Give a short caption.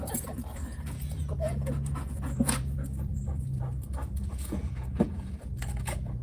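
A dog panting.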